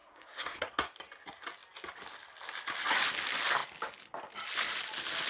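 Clear plastic wrapping and a cardboard box crinkling and rustling as a kitchen hand beater is unpacked. A few light clicks come first, and the crinkling turns dense from about halfway through.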